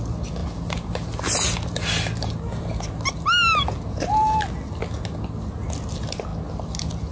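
Two short macaque calls, each rising and falling: a high squeak about three seconds in, the loudest sound, then a lower one about a second later. Underneath are scattered small clicks and crunches of monkeys chewing corn kernels and a steady low rumble.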